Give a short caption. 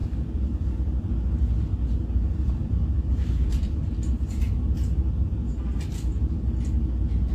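Clothes hangers clicking and scraping along metal garment racks as clothes are sorted through, in short scattered clicks, over a steady low hum.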